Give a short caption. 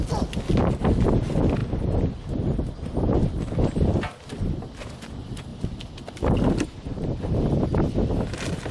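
Plastic tarp boat cover rustling and crinkling as it is pulled off.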